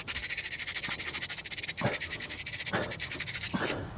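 Hand wire brush scrubbing the front brake caliper of a Vauxhall Vectra C in fast, even back-and-forth strokes, cleaning off rust and brake dust. The scrubbing stops shortly before the end.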